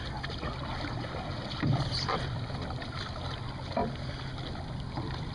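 Steady low wind rumble on the microphone over the water, broken by a few sharp knocks about two seconds in and again at four seconds, from outrigger canoe paddles striking the hulls or the water.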